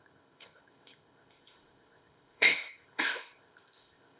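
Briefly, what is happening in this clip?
A spoon clinking and scraping against a bowl while scooping minced fish filling.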